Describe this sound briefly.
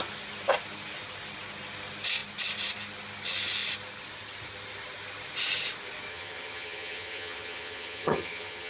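Aerosol can of contact cleaner sprayed onto the terminals of a coolant temperature sensor to clean them, in a quick string of short hissing squirts.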